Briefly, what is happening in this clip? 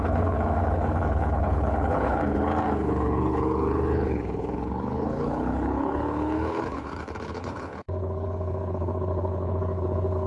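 2020 Yamaha YZR-M1 MotoGP bike's crossplane inline-four engine running at a steady, loud idle, blipped up several times.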